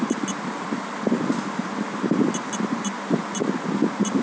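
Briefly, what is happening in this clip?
Smartphone on-screen keyboard key-press clicks: about a dozen short, sharp ticks at an uneven typing pace, over a steady low background noise.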